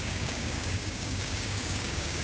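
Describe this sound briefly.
Steady hiss with a low hum underneath.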